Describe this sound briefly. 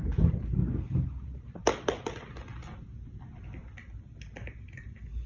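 Light, sharp clicks and taps on a hardwood floor from cats moving about.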